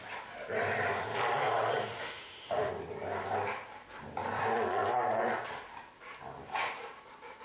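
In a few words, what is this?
dog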